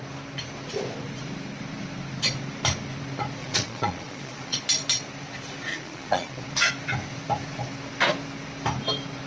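A butcher's cleaver chopping mutton on a wooden chopping block: a string of sharp, irregularly spaced chops and knocks, with a steady low hum underneath.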